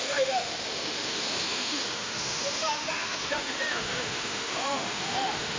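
Ruby Falls, an underground cave waterfall, pouring steadily: an even, unbroken rush of falling water.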